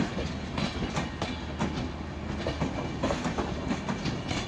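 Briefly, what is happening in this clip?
Humsafar Express passenger coaches rolling past at close range, their wheels clattering over the rail joints in a steady run of sharp, uneven clicks over a continuous rumble.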